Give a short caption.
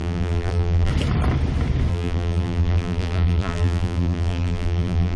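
Car stopped in traffic: a low, steady rumble heard inside the cabin, with a few faint clicks.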